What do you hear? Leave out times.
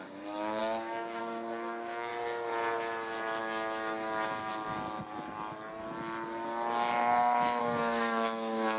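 Propeller airplane engine droning overhead as the plane manoeuvres.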